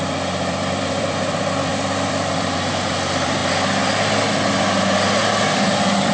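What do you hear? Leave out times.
Valtra T191 tractor's six-cylinder diesel engine running steadily as it works through a flooded paddy field, growing louder as it comes closer.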